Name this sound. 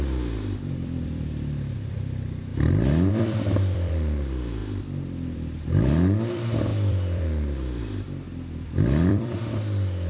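car engine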